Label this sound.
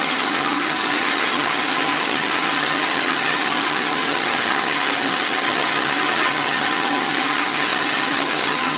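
noise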